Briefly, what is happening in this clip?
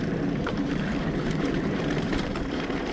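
Mountain bike riding along a dirt trail.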